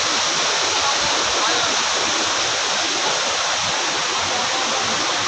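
Shallow mountain stream rushing over rocks: a steady, unbroken rush of water.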